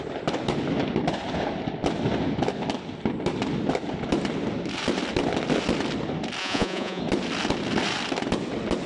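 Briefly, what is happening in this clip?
Aerial fireworks bursting overhead in a dense, continuous barrage: many sharp bangs and cracks in quick succession over a constant background din of further explosions.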